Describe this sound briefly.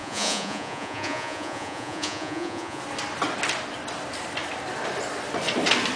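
Irregular light knocks and taps of soft play balls bouncing and being hit by children on an indoor tennis court.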